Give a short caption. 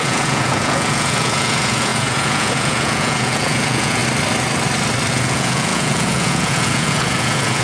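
A small engine running steadily: an even mechanical hum that holds its pitch, with no change in speed.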